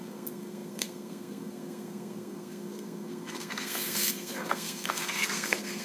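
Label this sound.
paper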